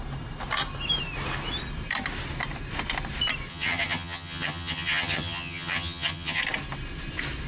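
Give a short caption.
Irregular metal clicks and short scrapes of hand tools working on the fittings of a new natural gas service riser as it is tightened, over a steady low hum.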